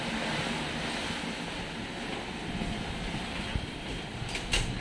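Passenger ship ambience: a steady low rumble with wind noise on the microphone, and two sharp clicks near the end.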